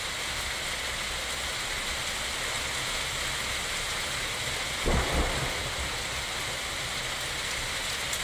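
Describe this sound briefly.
Steady heavy rain with thunder.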